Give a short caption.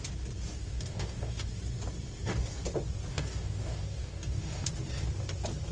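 Wood fire crackling and popping in a mud-plastered fireplace, with irregular sharp snaps over a steady low rumble.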